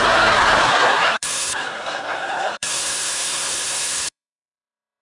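Television static hiss in three stretches separated by sharp cuts, the first loudest, ending abruptly a little past four seconds in.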